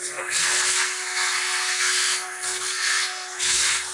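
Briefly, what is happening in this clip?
Wet/dry shop vacuum running with a steady motor whine and hiss as its hose sucks debris out of a clothes dryer cabinet.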